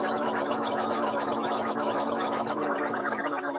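Wet, bubbling gargle with a steady low hum held beneath it, stopping abruptly shortly before the end.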